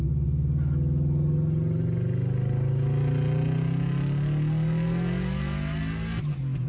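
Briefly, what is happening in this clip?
Turbocharged Subaru flat-four with a big Tomioka 3071 turbo accelerating hard under boost, heard from inside the cabin.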